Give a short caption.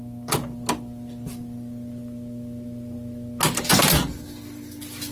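Rowe AMI jukebox selector keys being pressed.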